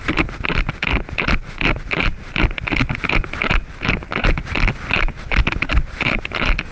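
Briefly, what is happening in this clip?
Running footsteps on dry fallen leaves and earth: a quick, even rhythm of footfalls, each with a crunch and scrape of leaf litter.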